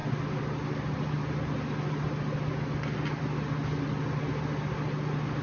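Steady low machine hum with an even hiss, and a faint click or two partway through.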